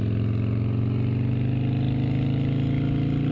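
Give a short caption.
Harley-Davidson 1450cc Twin Cam 88 V-twin with S&S 510 cams running under way, heard from on the bike. Its pitch rises slowly as it pulls.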